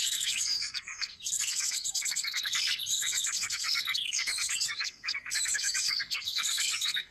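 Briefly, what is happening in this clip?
Small songbirds chirping and trilling rapidly and without a break, a bird-lure recording meant to draw wild small birds in.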